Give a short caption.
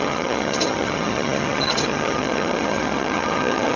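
A Norfolk Southern freight train led by an EMD SD70ACe approaches from a distance, growing gradually louder, with steady high-pitched wheel squeal.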